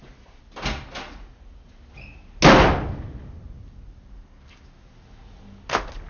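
A door slammed shut: one loud bang about two and a half seconds in that dies away over about a second, after a couple of softer knocks about a second in.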